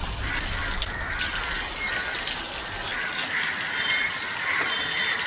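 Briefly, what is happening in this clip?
A tap running steadily, its stream splashing over hands during wudu, heard faintly.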